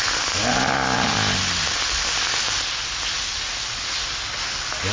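Kimchi sizzling loudly on a hot pan as it is tossed with tongs, giving off a steady hiss of steam that eases a little about two and a half seconds in.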